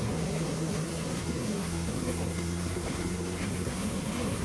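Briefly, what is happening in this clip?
Mercedes-Benz OM 906 LA inline-six diesel of a Mercedes-Benz O500U city bus, heard from inside the cabin near the rear-mounted engine, running under way with its pitch stepping up and down as it goes.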